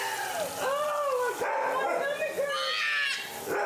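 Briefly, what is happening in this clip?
Children's loud wordless cries, wails and yelps, over and over, reacting to an intensely sour candy, with a tap running at times.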